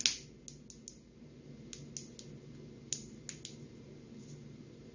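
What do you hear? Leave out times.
Sun conure working its beak, making sharp separate clicks.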